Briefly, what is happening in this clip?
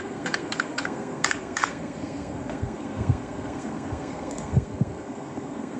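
Typing on a computer keyboard.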